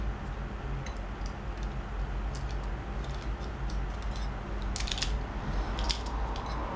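Computer keyboard typing: scattered light key clicks, with a quick run of them about four and a half seconds in and one sharper click just after, over a low steady hum.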